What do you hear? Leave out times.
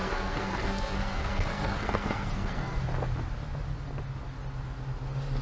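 Porsche 944 Spec race car's four-cylinder engine running hard under racing load, over loud road and wind noise.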